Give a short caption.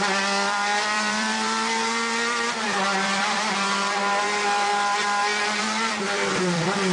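Renault Clio 2 touring race car's engine at racing pace, heard from inside the cabin, its pitch repeatedly climbing under acceleration and dropping back on gear changes and braking.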